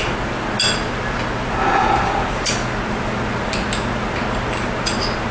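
Ruger SR1911 .45 ACP pistol parts handled during field-stripping: a few faint, sharp clicks against near silence, the two clearest about half a second in and just before the middle.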